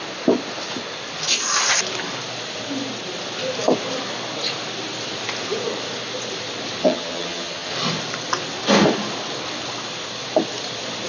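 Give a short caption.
Wet seafood handling on a market counter: scattered knocks, clicks and wet squishes with dripping water.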